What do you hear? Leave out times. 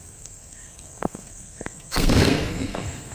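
Five-shot mini sky shot firework firing.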